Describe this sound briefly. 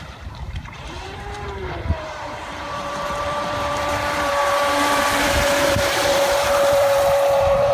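Radio-controlled electric speedboat running flat out: a steady high motor whine.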